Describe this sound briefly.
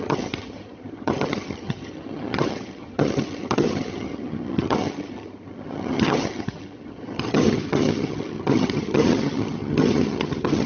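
A professional fireworks display with aerial shells going up and bursting.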